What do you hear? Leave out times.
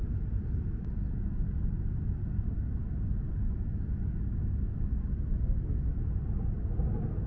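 Cabin running noise of an E7 series Shinkansen in motion: a steady low rumble that holds even throughout.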